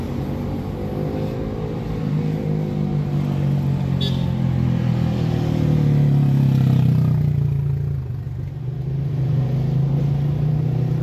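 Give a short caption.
Car engine and road noise heard from inside the cabin while driving.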